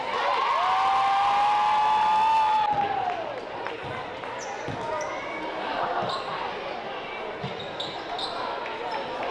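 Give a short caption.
A basketball being dribbled on a hardwood gym floor, among echoing voices of players and spectators.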